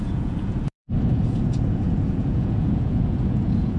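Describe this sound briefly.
Steady low rumble of an Airbus A380's cabin noise in cruise, heard from an economy seat, with a few faint light clicks.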